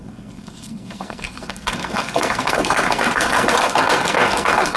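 Small audience applauding: a few scattered claps about a second in, swelling into steady applause from about two seconds in.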